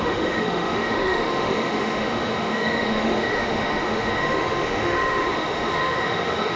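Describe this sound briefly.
1987 Kirby Heritage II upright vacuum cleaner running steadily while it is pushed across carpet: an even rush of air with a steady high motor and fan whine.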